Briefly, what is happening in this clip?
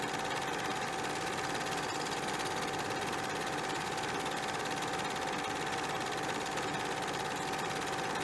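Steady mechanical hum with one constant tone and a layer of hiss, unchanging throughout, with a few faint clicks.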